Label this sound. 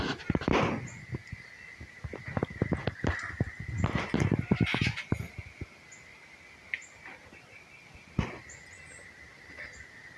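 clicks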